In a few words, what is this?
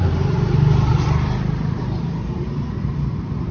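rumble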